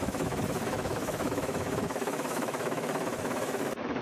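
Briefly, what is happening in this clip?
Large military helicopter hovering overhead, its rotor and engine noise loud and steady.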